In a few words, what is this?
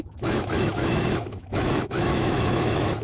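sewing machine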